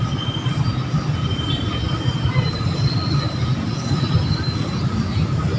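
A traffic enforcer's whistle blowing several drawn-out high blasts, each about a second long, over a steady low rumble of street traffic.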